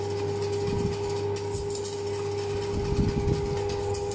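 Wire whisk stirring eggs and sugar in a stainless steel bowl set over a pot of hot water, warming the mix to dissolve the sugar. A steady electrical hum with two held tones runs underneath, with soft low bumps about half a second in and again near the end.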